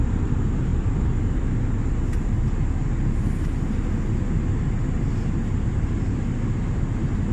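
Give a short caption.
Steady cabin noise inside an Airbus A319 in flight: a low, even roar of engines and airflow.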